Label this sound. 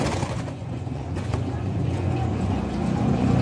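vehicle engine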